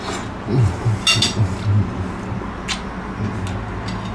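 Metal fork clinking and scraping against a ceramic dinner plate while eating, about three sharp clinks, the loudest ringing briefly about a second in.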